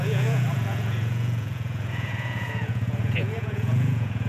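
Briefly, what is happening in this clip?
A low, steady engine-like hum throughout, with people's voices talking over it.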